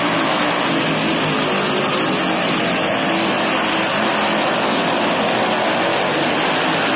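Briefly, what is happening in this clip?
Several small pull-start minibike engines racing around an indoor dirt track, their pitch rising and falling as riders accelerate and lift, carried through a large arena hall.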